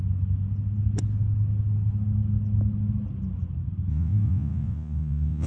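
A motor engine running steadily nearby, a low rumble with a few steady tones in it. Over it come two sharp clicks of a golf club striking the ball out of sand, about a second in and near the end.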